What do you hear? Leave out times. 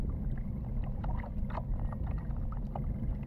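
Choppy water lapping against the plastic hull of a Feelfree Lure 11.5 fishing kayak under a steady low rumble of wind on the microphone.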